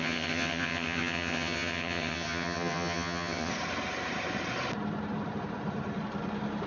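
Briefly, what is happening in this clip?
Diesel excavator working.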